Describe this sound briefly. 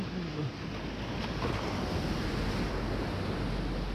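Ocean surf breaking and washing in around the shallows, with heavy wind rumble on the microphone.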